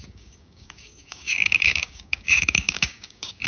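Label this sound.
scraping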